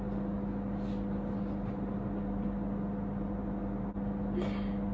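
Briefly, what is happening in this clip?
Steady low hum of a wall-mounted split air conditioner running, with a few faint soft taps.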